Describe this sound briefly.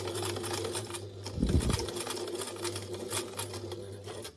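Domestic sewing machine running steadily, stitching through the tote bag fabric and the layered strap.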